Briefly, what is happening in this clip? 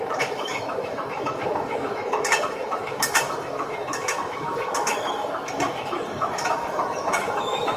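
Fabric inspection machine running, drawing a roll of lining fabric across its table.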